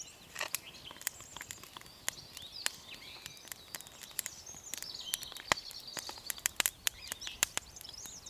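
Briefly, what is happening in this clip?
Wood fire crackling and popping, with sharp irregular cracks throughout, while songbirds chirp and sing in the background.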